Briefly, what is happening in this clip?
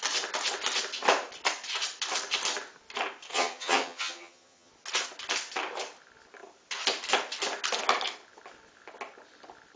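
Hard plastic dog treat-puzzle board (Dog Casino type) clattering and rattling in bursts of rapid clicks as a dog noses and paws at its pieces, with short pauses between bursts.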